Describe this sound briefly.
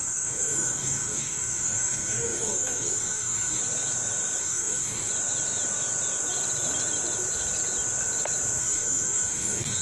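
A chorus of insects droning steadily at a high pitch, without a break.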